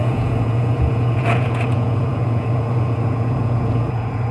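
Kitchen faucet running water into a metal bowl of green beans as they are rinsed by hand, over a steady low hum. A brief knock about one and a half seconds in.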